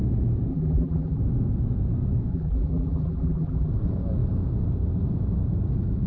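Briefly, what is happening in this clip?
Steady road, engine and wind noise inside a Smart car's cabin cruising at highway speed: an unbroken low rumble.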